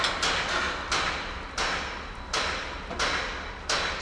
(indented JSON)
{
  "title": "Elgar Rd S, Reading, UK - Weston Homes Reading Riverside Construction Noise",
  "date": "2018-11-27 16:05:00",
  "description": "Weston Homes Reading Riverside Construction of 112 flats has been going on for a year. We as local residents over six years managed to get planning proposals overturned, but at the eleventh hour it went to central government and was approved. The lady inspector of development said that \"it would have no effect on the local environment\" Sony M10 with custom boundary array.",
  "latitude": "51.45",
  "longitude": "-0.97",
  "altitude": "40",
  "timezone": "Europe/London"
}